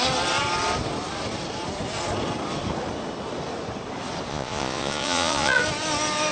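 Large-scale radio-controlled off-road buggies' small two-stroke petrol engines buzzing and revving up and down as they race. The engine whine is louder in the first second and again in the last second or so, with a quieter stretch in between.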